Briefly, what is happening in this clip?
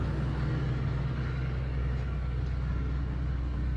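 Farm tractor diesel engines running steadily.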